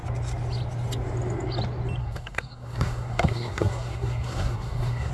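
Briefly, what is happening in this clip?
Scattered light clicks and knocks of an agricultural drone's folding propeller blades and arms being handled and swung into place, over a steady low rumble.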